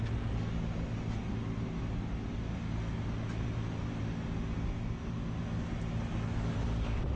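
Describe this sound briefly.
Vintage Carrier 38BA central air-conditioner condensing unit running: a steady compressor hum under the rush of its condenser fan.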